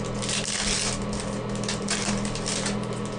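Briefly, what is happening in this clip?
Foil wrapper of a Panini Contenders football card pack crinkling as it is torn open.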